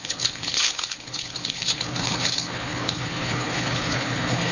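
Foil wrapper of a baseball card pack crinkling and crackling in the hands as it is opened and the cards are handled. The crackling is busiest for about three seconds, then gives way to a steady hiss.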